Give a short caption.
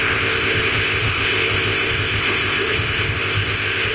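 Van's RV-9A light aircraft's piston engine and propeller droning steadily in flight, a constant low hum under a steady hiss of rushing air, unchanging throughout.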